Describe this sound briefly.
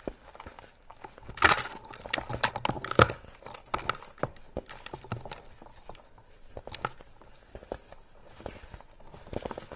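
Pressed baking soda blocks being squeezed and crumbled by hand, crumbs and powder falling into a plastic basin: a dense run of irregular soft crunches and crackles.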